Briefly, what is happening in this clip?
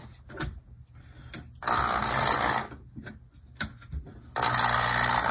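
An HO-scale Mehano BL2 diesel model's pancake motor and gears running, a steady whirr with a low hum.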